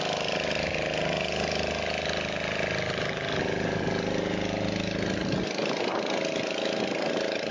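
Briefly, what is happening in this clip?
An engine running steadily, with a deep, even hum whose sound changes abruptly several times.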